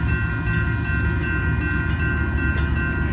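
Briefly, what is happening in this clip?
Diesel freight locomotive horn sounding the grade-crossing signal on approach: two long chord blasts.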